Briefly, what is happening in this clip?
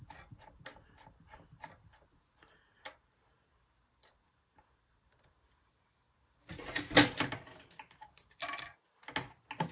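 Bonis fur sewing machine being worked by hand: several loud knocks and clatters.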